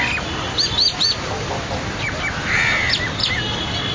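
Birds calling in the trees: a quick run of three high, arched chirps about a second in, more chirps around the three-second mark, and a few longer, harsher calls lower in pitch.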